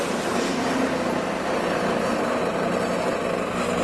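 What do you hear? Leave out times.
Jet airliner on landing approach, its engine noise growing steadily louder as it comes closer.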